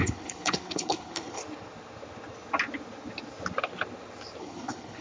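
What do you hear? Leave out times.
Test leads being handled and a banana plug pushed into a multimeter's input jack: scattered light clicks and taps with brief rustles of the cables.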